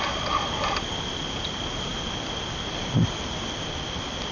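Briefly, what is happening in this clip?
Night insects calling steadily in two high, unbroken tones.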